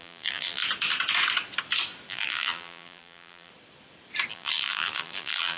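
Typing on a computer keyboard: quick runs of key clicks in two bursts, with a pause of about a second and a half between them, as a name is typed into a text field.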